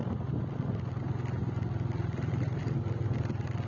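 Motorcycle engine running steadily under way, a constant low hum, with road noise from its tyres on a rough gravel track.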